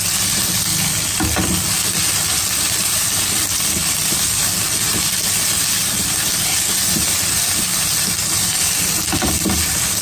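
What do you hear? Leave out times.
Ginger, garlic and cumin paste frying in hot oil with curry leaves and dried chillies in a nonstick wok: a steady sizzle, with a silicone spatula stirring and scraping now and then.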